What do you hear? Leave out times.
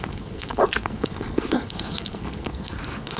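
A Chihuahua licking and lapping liquid food from a syringe held to its mouth: irregular wet clicks and smacks of tongue and lips, with short hissy slurps now and then.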